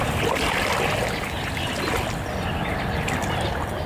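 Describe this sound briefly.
Outdoor waterside ambience: many small chirping calls of birds or insects over a steady hiss.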